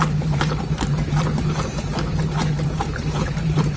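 Glass jar of vodka and vanilla beans shaken by hand: liquid sloshing inside the capped jar with a run of irregular soft clicks and knocks.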